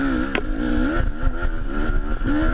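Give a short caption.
A KTM dirt bike's engine, heard from on board, revving up and dropping back again and again as the throttle is opened and closed. The bike's chassis rattles and clatters over rough ground.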